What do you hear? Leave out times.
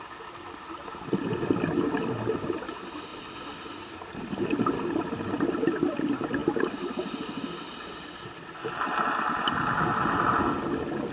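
Scuba breathing heard underwater.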